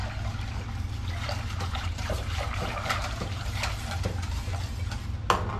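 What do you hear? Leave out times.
A wire whisk stirring thick milk sauce in a large metal pot: steady liquid sloshing and swishing, with a few sharp clinks of metal against the pot, over a constant low hum.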